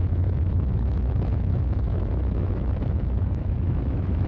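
Steady deep rumble with a hiss, the running rocket engine of the Soyuz-2.1b's second stage, carried on the launch broadcast during powered flight.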